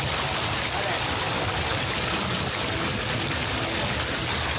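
Steady running water at a pond.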